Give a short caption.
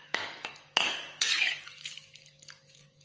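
A spatula stirring a thick coconut-milk curry in a pan.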